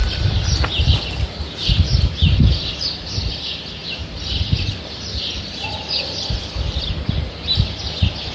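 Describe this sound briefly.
Small birds chirping in the background: many short, high chirps repeated all through.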